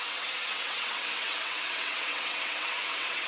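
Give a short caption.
Siemens iSensoric WM12N2K7GR front-loading washing machine running mid-cycle.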